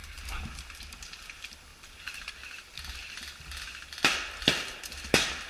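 Footsteps crunching through dry leaf litter and sticks on a woodland floor, with four sharp cracks: one just after the start and three close together in the second half, about half a second apart.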